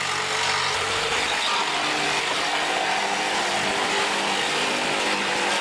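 Corded jigsaw running steadily at speed, its blade cutting through thin plywood paneling.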